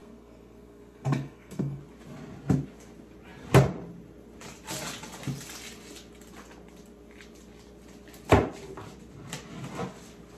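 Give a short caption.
Scattered knocks and clunks of wooden hive equipment being handled, about seven in all.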